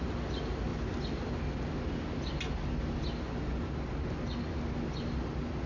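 Steady city background hum of distant traffic, with short high bird chirps every second or so and a single sharp click about two seconds in.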